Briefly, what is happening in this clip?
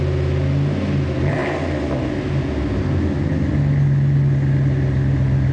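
Dodge Ram's 5.9 L 360 V8 running through a new single-in, dual-out Flowmaster exhaust.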